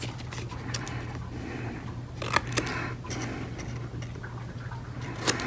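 Small scissors snipping through a card-stock cutout, a few faint short snips.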